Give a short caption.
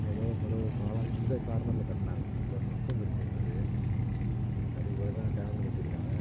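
A steady low hum runs throughout, with quiet speech now and then over it.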